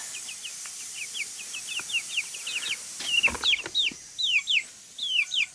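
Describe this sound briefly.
Young chicks in a cardboard box peeping over and over.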